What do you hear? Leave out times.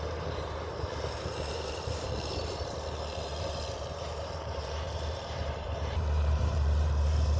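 Self-propelled crop sprayer's engine running steadily as it drives across the field spraying, growing gradually louder as it approaches.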